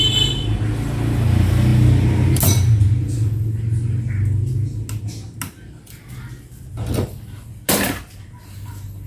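Spring-loaded desoldering pump (solder sucker) working on a circuit-board joint, with its plunger firing in a sharp snap about two and a half seconds in. A low hum runs through the first half, and a few more knocks and clicks come near the end.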